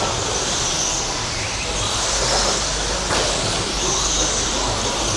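Electric RC stadium trucks with 13.5-turn brushless motors racing: a high motor whine that swells and fades as the trucks go round, with a sharp click about three seconds in.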